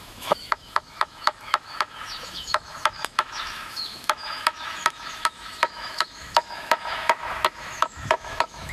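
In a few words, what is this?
hammer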